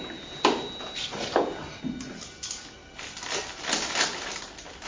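Snack packaging crinkling and snacks being crunched, in a string of sharp crackling rustles that grow denser near the end.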